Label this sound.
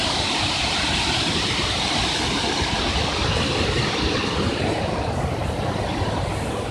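waterfall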